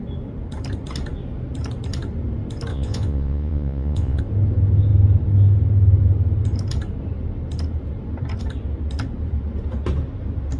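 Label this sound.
computer keyboard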